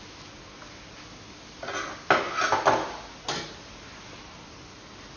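A few short clinks and knocks of kitchenware, from about one and a half to three and a half seconds in, as tomatoes are handled against a glass bowl and a steel colander. A faint steady hum underneath.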